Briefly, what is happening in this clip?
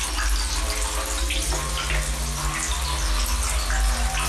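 Water dripping and lightly splashing in a jar pond of young catfish, over a steady low hum.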